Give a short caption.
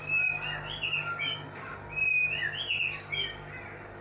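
White-rumped shama singing: varied phrases of short, clear whistled notes, coming in bursts with brief pauses between them.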